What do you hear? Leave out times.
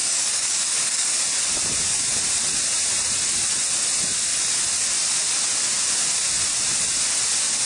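A 70 m waterfall falling into its plunge pool: a loud, steady rush of water, heavy in hiss, with no breaks.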